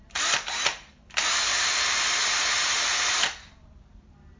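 Craftsman cordless drill spinning freely: two short trigger blips, then a steady run of about two seconds that cuts off sharply.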